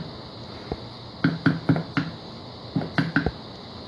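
Short, sharp strikes of a blacksmith's chisel on a hot steel leaf, cutting vein lines into it: one strike at the start, then two quick runs of about four strikes each, a second apart.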